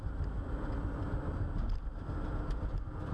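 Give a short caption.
Inside a moving car's cabin: a steady low road and tyre rumble with a faint engine hum, heard as the car drives along at road speed.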